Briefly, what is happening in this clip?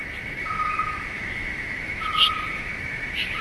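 Nature ambience of calling animals.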